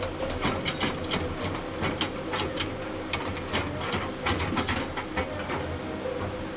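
Tigercat 234B log loader's diesel engine and hydraulics running steadily, with a string of sharp, irregular clicks and knocks over it, two or three a second.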